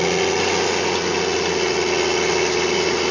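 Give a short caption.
Challenger MT765 tracked tractor's diesel engine running steadily under load while pulling a Väderstad Rapid 600 seed drill.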